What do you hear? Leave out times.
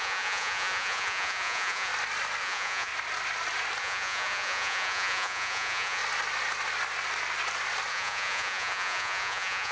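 Theatre audience applauding loudly and steadily, with a low electrical hum underneath.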